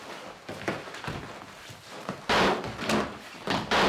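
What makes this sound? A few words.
bangs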